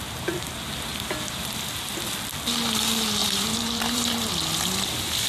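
Diced ribeye steak sizzling in a cast-iron skillet over a wood fire, a steady frying hiss that grows louder about two and a half seconds in, with a few sharp pops.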